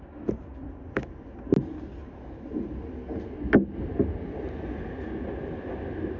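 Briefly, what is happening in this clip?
JR East E233-series electric commuter train running on the Chuo Rapid Line, heard from the driver's cab.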